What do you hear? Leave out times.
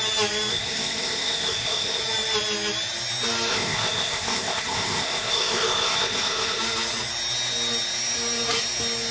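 Dremel rotary tool running at high speed with a steady whine.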